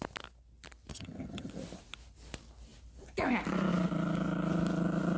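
Yorkshire terrier puppy play-growling over a plush toy. First come a few soft scuffles and clicks. About three seconds in, a sharp yap slides down into a long, steady growl.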